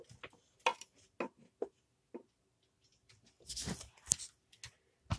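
Soft scattered clicks and taps, with a brief breathy hiss about three and a half seconds in.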